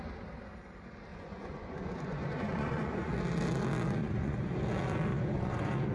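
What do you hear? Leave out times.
F-35A Lightning II's single Pratt & Whitney F135 afterburning turbofan, loud jet noise as the fighter climbs away in afterburner.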